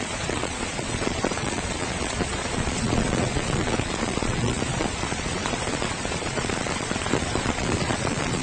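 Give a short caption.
Steady rain falling on wet ground, puddles and foliage, an even hiss dotted with many small drop hits.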